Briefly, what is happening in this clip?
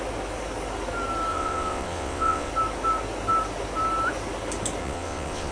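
A thin high tone sounding in a pattern.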